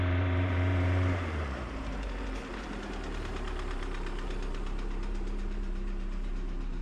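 LADA Priora four-cylinder petrol engine held at raised revs, then dropping back to idle about one and a half seconds in, and idling with a steady knock. The mechanic takes the knock for a piston knock that fades as the engine warms up.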